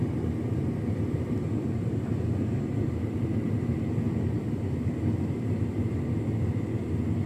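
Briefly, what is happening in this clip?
Hotpoint Ultima S-line tumble dryer running on its turbo dry cycle: a steady low rumble from the motor and the turning drum.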